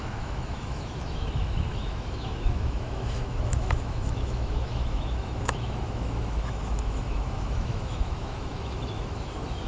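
Outdoor ambience: a steady low rumble with faint, scattered chirps and a few sharp clicks.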